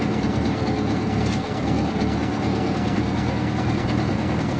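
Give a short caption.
Mobile Dimension sawmill's engine idling steadily, a continuous drone with a slightly wavering tone in it.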